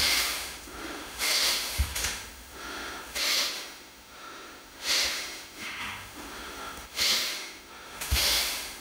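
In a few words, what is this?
breathing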